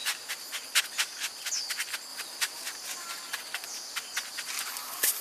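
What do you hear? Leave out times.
Outdoor ambience.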